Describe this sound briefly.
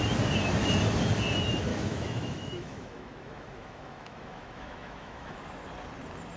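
A Class 66 diesel locomotive hauls a freight train past at close range, its engine and wagon wheels running loud and steady.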